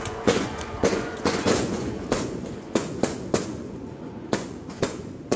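Aerial firework shells bursting overhead in a rapid, irregular series of sharp bangs, about two a second, the loudest right at the start. Between the reports a rumbling wash of the bursts slowly dies down.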